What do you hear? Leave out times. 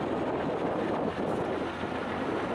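Heavy diesel engine of an eight-wheeled off-road trial truck running steadily under load as it crawls over rough sandy ground.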